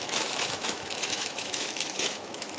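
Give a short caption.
Packaging crinkling and rustling in the hands, with many small irregular crackles, as jewellery pieces are put away and the next ones taken out.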